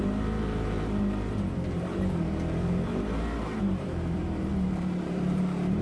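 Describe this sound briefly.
Polaris General side-by-side's engine heard from the cab, revving up and down with the throttle off-road.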